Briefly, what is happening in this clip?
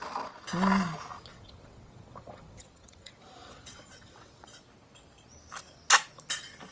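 Eating by hand from a plate: scattered small clicks and clinks of fingers and food against the plate, with mouth sounds of chewing and finger-sucking.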